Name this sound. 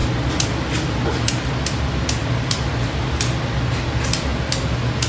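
paint brush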